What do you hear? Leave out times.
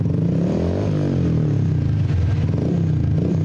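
Honda Wave 125's single-cylinder four-stroke engine running loud through an aftermarket dual-tip muffler.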